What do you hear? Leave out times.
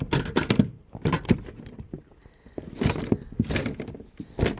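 A loose, just-caught fish flapping against the plastic deck of a kayak: a run of irregular knocks and thumps with short pauses between them.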